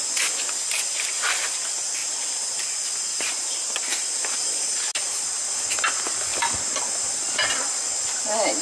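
Steady high-pitched chirring of insects, with a few light taps and clicks over it, the sharpest about six to eight seconds in.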